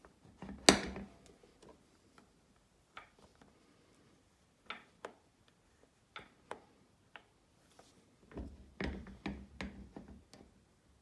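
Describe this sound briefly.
Small sharp clicks and knocks of a watch case being handled and clamped in a steel lapping vise.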